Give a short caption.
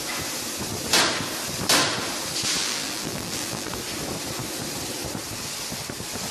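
1-ton closed-die forging hammer striking a hot workpiece in the die.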